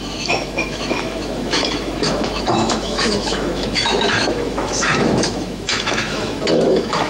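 Crockery and cutlery clinking and clattering: scattered knocks of plates, bowls and spoons, with no steady rhythm.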